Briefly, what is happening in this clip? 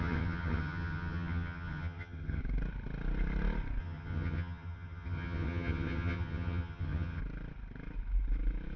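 Dirt bike engine under way on a rough rocky trail, its pitch rising and falling as the throttle is worked, with a few sharp knocks from the bike jolting over rocks.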